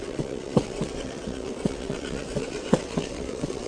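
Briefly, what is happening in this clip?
Passenger train coaches of the Boat Mail Express running at speed, heard from the open side of the coach: a steady rumble with regular clacks of the wheels over rail joints.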